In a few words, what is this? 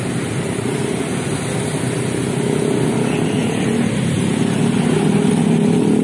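level crossing alarm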